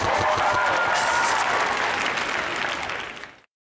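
Studio audience applauding, which cuts off about three and a half seconds in.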